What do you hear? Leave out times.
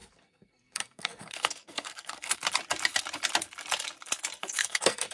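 Action-figure packaging being opened and handled: cardboard box flaps and a clear plastic blister tray crinkling and crackling in a dense, irregular run of clicks and rustles.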